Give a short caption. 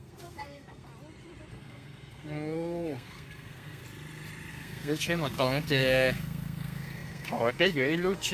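A car approaching along the road.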